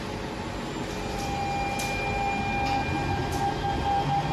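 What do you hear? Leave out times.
Inside a Siemens C651 metro car, a steady electrical hum of several held tones.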